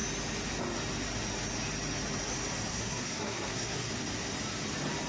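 Holztek CNC panel saw running: a steady machine whir, with a short faint knock about half a second in.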